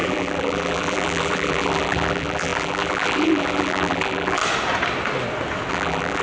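Ice hockey rink during play: a steady murmur of the crowd and arena, with sharp clacks of sticks hitting the puck and ice coming every second or so from about one and a half seconds in.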